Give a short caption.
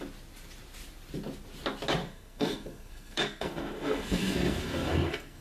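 Hands working a rifle sling and its air rifle on a tabletop.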